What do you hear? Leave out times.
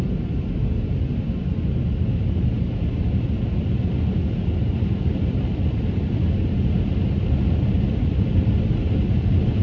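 Car wash air-dryer blowers running steadily, heard from inside the car: a loud, even rumble with a hiss of rushing air.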